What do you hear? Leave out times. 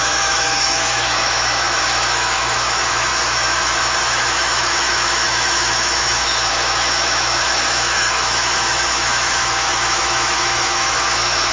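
Alexander Model 3A pantograph engraving and milling machine running, its spindle driving a small end mill around the outer edge of a metal watch-dial chapter ring. The sound is steady: a continuous high whine over a mechanical hum.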